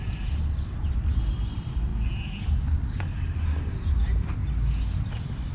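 Outdoor ambience: a steady low rumble, with small birds chirping now and then and a couple of sharp clicks.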